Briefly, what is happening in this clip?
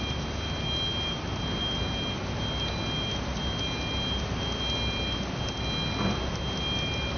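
Crawler crane's diesel engine running steadily at a pile-driving site, a loud, even din with a few faint steady high whines over it.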